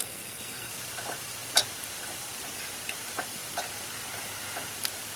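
Leatherman multitool can opener working around the rim of a can: a brief metallic scrape, then faint, irregular clicks, the sharpest about one and a half seconds in.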